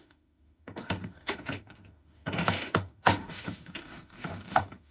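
Programme selector dial of a Samsung washing machine being turned, clicking rapidly through its detents in three runs.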